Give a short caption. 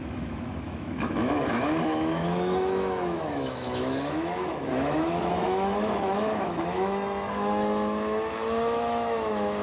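Two superbike engines, a turbocharged Suzuki Hayabusa and a supercharged Kawasaki Ninja H2, revving up and down repeatedly at the drag strip start line.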